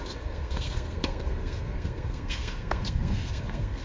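Tennis balls struck by rackets in a doubles rally: three sharp knocks, roughly one to one and a half seconds apart. Between the shots, players' shoes shuffle and scuff on the artificial-grass court.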